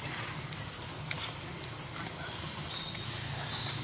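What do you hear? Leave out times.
Steady, even chorus of insects, shrill and unbroken.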